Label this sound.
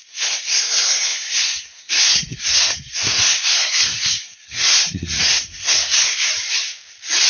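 winnowing tray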